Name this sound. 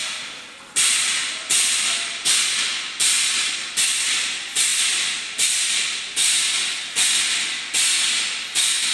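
mechanical hiss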